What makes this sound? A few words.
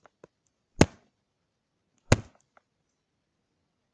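man's voice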